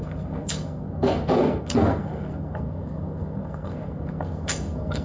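Eating noises close to the microphone: a few sharp mouth clicks, with a louder noisy burst of chewing about two seconds in.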